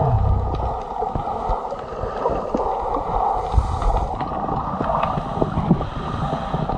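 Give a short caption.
Muffled underwater sound picked up by an action camera in a waterproof housing: uneven gurgling and sloshing of water, with an occasional sharp knock.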